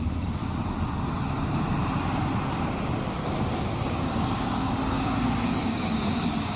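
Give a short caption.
Heavy diesel dump trucks pulling snow-hauling trailers drive past on a wet road, their engines and tyres making steady traffic noise.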